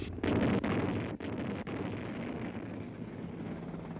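Helicopter in flight: rapid rotor beating over engine noise, with a louder rush about half a second in, then easing off and fading toward the end.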